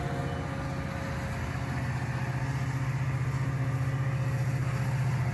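Metra diesel locomotive's engine running under power as it pushes a departing commuter train away, a steady low drone that throbs rapidly and grows a little louder.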